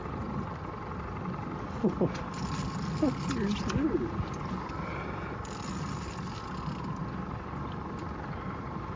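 A steady hum with a faint hiss under it. A man says "oh yeah" and laughs about two seconds in.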